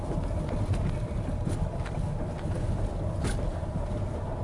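Jeep Renegade Trailhawk's 2.0-litre 170 PS diesel engine pulling under steady throttle up a steep gravel track, heard from inside the cabin as a deep, steady rumble. A few sharp ticks come through.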